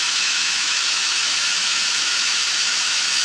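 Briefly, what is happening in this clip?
Glider variometer audio.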